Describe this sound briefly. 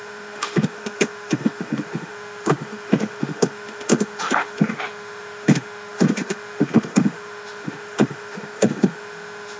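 Typing on a computer keyboard.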